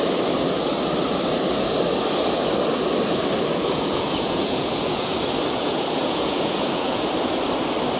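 Steady rush of surf breaking and washing over a sandy beach, with wind on the microphone.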